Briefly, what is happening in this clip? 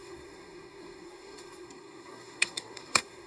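A steady low hum runs throughout.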